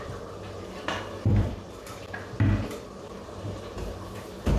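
Plastic blender jar and its parts knocking and clunking as they are handled over a steel sink and set down on the counter: a light knock early on, two loud thumps about two and a quarter and two and a half seconds in, and another near the end.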